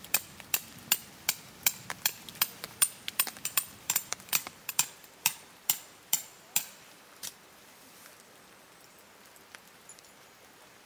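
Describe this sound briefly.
Metal tent peg being hammered into the ground.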